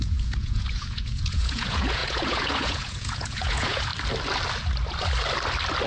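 Canal water sloshing and splashing irregularly, with many short splashes, as someone wades and works by hand in the water. A low rumble runs underneath.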